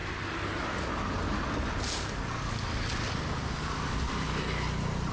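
A motor vehicle passing close by, its engine growing louder over about five seconds and then fading near the end.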